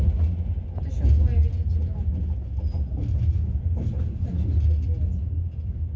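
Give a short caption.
Steady low rumble of a moving passenger train heard from inside the carriage.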